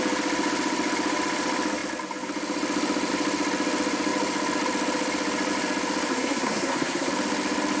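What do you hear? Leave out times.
A restored Elna 31C Special electric sewing machine sews through fabric: its motor and needle mechanism run steadily with a fast, even stitching rhythm. It slows briefly several times between runs.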